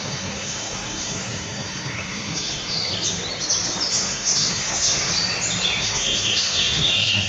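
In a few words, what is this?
birds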